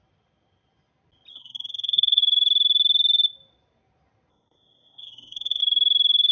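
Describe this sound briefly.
White-breasted babbler (Stachyris grammiceps) giving its 'nembak' call.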